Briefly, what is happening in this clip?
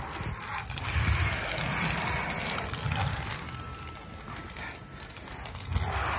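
Small toy car pushed by hand across carpet close to the microphone: its wheels and the fingers scuff and rustle on the pile in an uneven noise that rises and falls, with low bumps.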